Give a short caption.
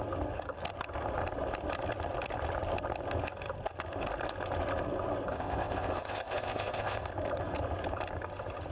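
Mountain bike ridden fast over a dirt singletrack, heard from a camera on the bike: a steady rumble of tyres and wind on the microphone, with frequent sharp clicks and rattles from the bike jolting over the rough ground.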